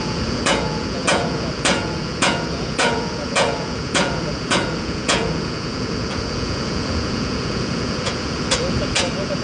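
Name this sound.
drilling rig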